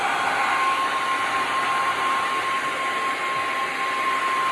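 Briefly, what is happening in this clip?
Handheld heat gun blowing steadily over wet epoxy resin, used to spread the white resin into lacy wave cells.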